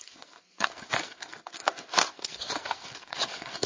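Cardboard trading-card mini-boxes and packaging handled by hand: a busy run of irregular rustles, scrapes and clicks, with a short pause just before half a second in.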